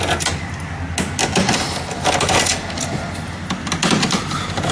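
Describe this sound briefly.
Scattered small clicks and ticks of a screwdriver backing screws out of an all-in-one PC's plastic chassis.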